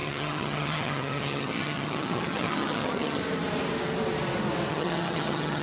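Airplane passing low overhead: a loud, steady engine drone that slowly falls in pitch as it goes by.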